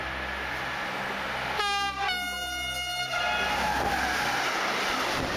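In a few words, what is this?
train horn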